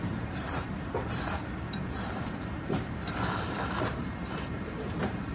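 Ramen noodles being slurped in about three short hissing pulls near the start, with a few light clicks later, over a steady low kitchen rumble.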